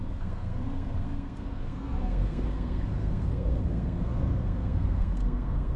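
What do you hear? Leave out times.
Car in city traffic.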